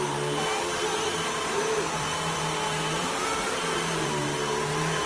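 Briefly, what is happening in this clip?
Corded upright vacuum cleaner running steadily on carpet, its motor pitch dipping and rising again and again as it is pushed back and forth.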